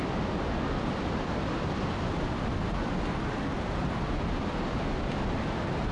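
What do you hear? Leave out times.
Wind buffeting the microphone.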